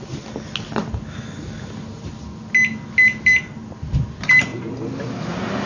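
Panasonic inverter microwave oven's keypad beeping four times, three in quick succession and one about a second later, then the oven starting up with a steady hum and fan noise that builds near the end. It is the test start after a melted wire connector inside was rejoined.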